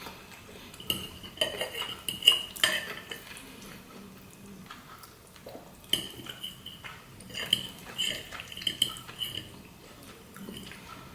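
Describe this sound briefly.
Metal fork clinking and scraping against a ceramic plate while twirling spaghetti in sauce, with sharp clicks.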